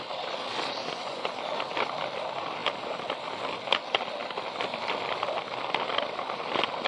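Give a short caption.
Plarail battery-powered toy train running on plastic track, heard from on board: a steady rattling of its small motor and gears with many quick clicks from the wheels over the track.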